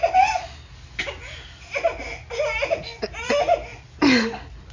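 Seven-month-old baby making a string of short, high-pitched squealing cries, with a louder one about four seconds in that falls steeply in pitch.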